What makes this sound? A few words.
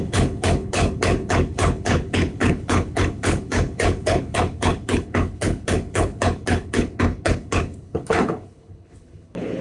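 hammer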